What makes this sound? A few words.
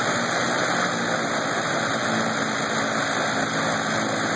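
radial engine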